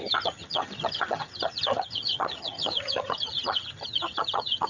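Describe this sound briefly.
Chickens in a yard: chicks peeping in a constant stream of quick, high, falling notes, with a hen clucking in short lower notes throughout.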